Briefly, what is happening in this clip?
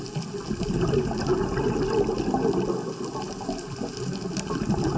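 Underwater ambient noise on a dive camera.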